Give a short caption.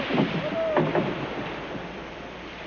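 Water and wind noise at sea around a small open fishing boat.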